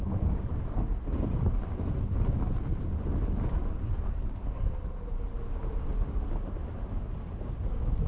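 Wind buffeting the microphone: a steady low rumble with a hiss above it, and a faint tone sliding slowly down around the middle.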